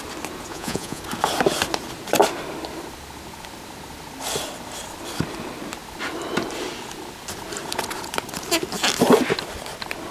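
Scattered handling rustles and clicks as fingers and a handheld camera brush against paperback manga spines on a shelf, with one sharp click about two seconds in.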